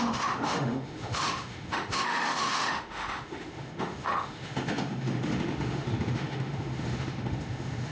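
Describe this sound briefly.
Hand tools scraping and knocking on ceramic floor tiles and mortar during tile laying.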